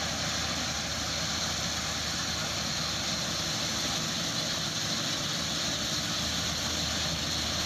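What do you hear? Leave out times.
Claas Lexion combine harvester at work cutting rapeseed: a steady engine drone under a strong, even hiss.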